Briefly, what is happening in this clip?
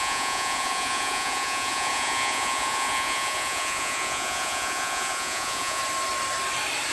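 Hand-held hair dryer running steadily on its high setting: a rush of air with a steady high whine from the motor.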